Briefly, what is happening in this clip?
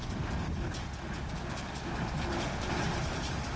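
John Deere 6300 tractor's four-cylinder diesel running steadily under load while pulling a John Deere 328 small square baler in hay, with the baler's mechanism clattering and knocking over the engine.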